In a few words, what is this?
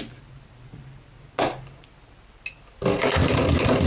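sewing machine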